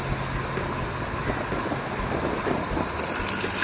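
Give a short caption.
Bicycle rolling along a gravel towpath: tyre crunch and rattle with wind on the microphone, over a steady hum of city traffic.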